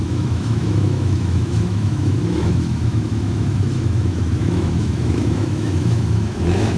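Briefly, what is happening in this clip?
Several 500cc single-cylinder speedway motorcycles revving at the starting gate.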